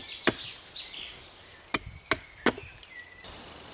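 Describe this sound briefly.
A hatchet chopping into wooden sticks on a tree stump.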